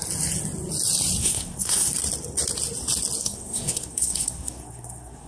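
Footsteps crunching and rustling through dry leaf litter, an irregular run of crackling steps that grows fainter near the end.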